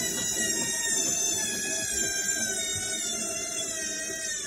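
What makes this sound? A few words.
washing machine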